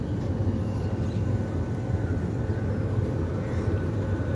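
GEU-20 class diesel-electric locomotive idling at a standstill: a steady low engine rumble.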